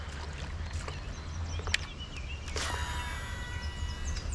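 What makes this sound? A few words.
fishing reel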